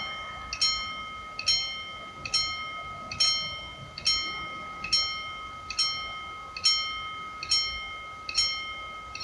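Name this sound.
crossing bell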